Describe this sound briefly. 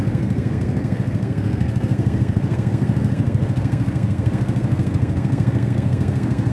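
Small engine of a motorized outrigger boat (bangka) running steadily under way, with a fast, even pulsing beat.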